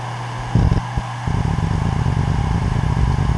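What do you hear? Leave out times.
Toshiba P300 HDWD130 3 TB 7200 rpm 3.5-inch hard drive, spun up and running from initialising into idle.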